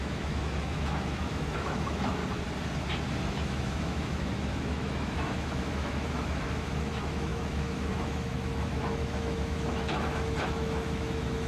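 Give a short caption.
Heavy diesel earthmoving machinery running steadily: a low engine drone with a few scattered metallic knocks.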